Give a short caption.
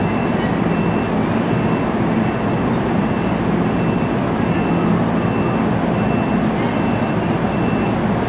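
NJ Transit bi-level commuter train standing at the platform: a steady loud rush and hum from its equipment, with a high beep repeating at an even rate.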